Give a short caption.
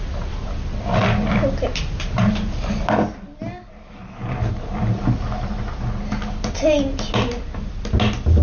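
A child's voice in a small room, speaking or vocalising in short, low stretches, with a few sharp clicks and knocks from a plastic toy being handled.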